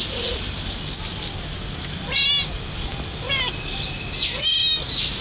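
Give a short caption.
Kittens mewing again and again: many short, high-pitched mews, some in quick runs.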